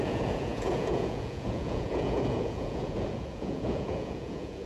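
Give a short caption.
Meitetsu 3150 series electric train running past along the platform: the high whine of its inverter and traction motors, with one tone rising slowly in pitch.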